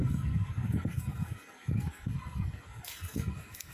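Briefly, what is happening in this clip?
Irregular low thumps and handling noise from movement close to the phone's microphone.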